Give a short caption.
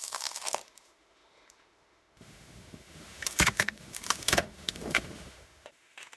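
Car tyre rolling over and crushing a series of small objects, heard as separate bursts of cracking, crunching and snapping.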